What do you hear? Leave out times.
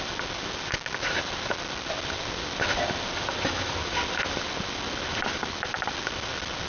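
Irregular sharp clicks and taps over a faint steady hiss.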